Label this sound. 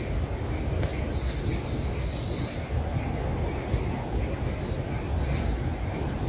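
insect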